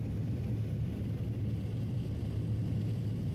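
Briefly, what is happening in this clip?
New Holland TR88 combine harvesting corn, heard from inside the cab: a constant, loud drone of engine and threshing machinery, with a strong low hum.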